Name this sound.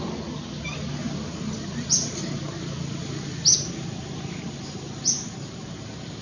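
animal call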